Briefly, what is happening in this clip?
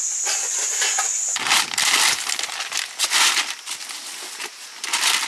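Steady high-pitched insect drone, with many irregular clicks and knocks over it.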